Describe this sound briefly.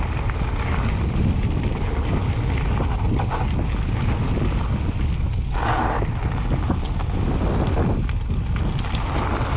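Mountain bike riding fast down a gravel trail: tyres rolling over loose gravel and the bike rattling, with wind on the camera microphone.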